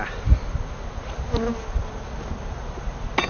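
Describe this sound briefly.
Saskatraz honeybees buzzing around an open hive.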